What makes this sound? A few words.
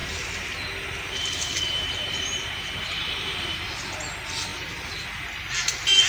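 crow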